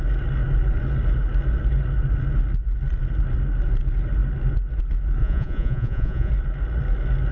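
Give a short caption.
Wind rushing over a handlebar-mounted camera's microphone on a moving bicycle, with steady low rumble from the tyres on the road.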